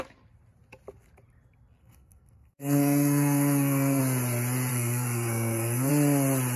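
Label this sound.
chainsaw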